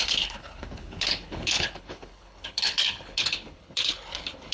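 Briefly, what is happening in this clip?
Glass marbles running down a plastic marble run, with irregular sharp clicks and clattering rattles as they drop and knock through the track pieces.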